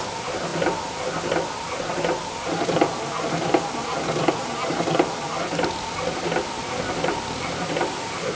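Clockwork mechanism of an automaton ticking faintly and evenly, about two to three ticks a second.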